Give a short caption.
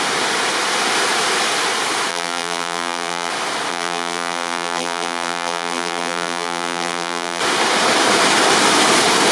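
Sea surf washing over rocks along the shore.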